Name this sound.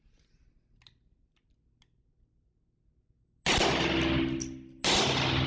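submachine gun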